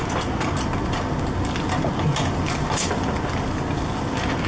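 Clear plastic bag crinkling and rustling as white plastic model-kit sprues are slid out of it, with a few sharp plastic clicks, the sharpest about two and a half seconds in, over a steady background hum.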